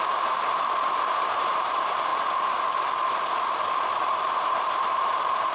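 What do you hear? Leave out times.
Steady driving noise of a car on a paved road: an even rush of tyre and engine noise, as picked up by a camera mounted on the vehicle.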